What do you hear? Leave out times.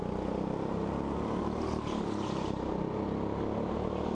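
Onboard sound of a petrol go-kart engine running hard, its note rising and falling as the kart speeds up and slows through the corners. A few brief high-pitched squeals cut in over it at intervals.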